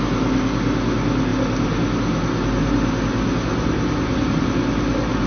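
Steady hum and hiss of a saltwater reef aquarium's pumps and water-circulation equipment running, with a few faint steady tones in the hum.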